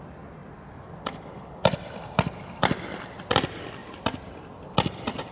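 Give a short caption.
Consumer fireworks going off.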